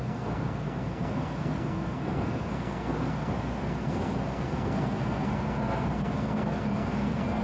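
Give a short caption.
Interior running noise of a Toei Oedo Line 12-000 series linear-motor subway car in a tunnel.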